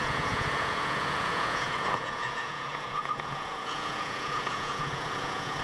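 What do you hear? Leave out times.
Go-kart engines running steadily on track, their pitch rising and falling as they rev.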